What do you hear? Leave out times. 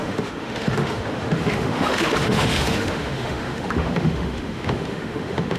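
Choppy sea water lapping and splashing around a kayak.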